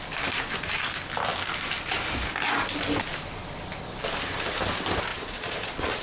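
Irregular knocks and rustling of a person moving about in a small room, with the loudest knock about two and a half seconds in.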